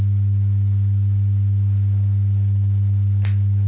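Steady low electrical mains hum with a few fainter overtones, and a single short click about three and a half seconds in.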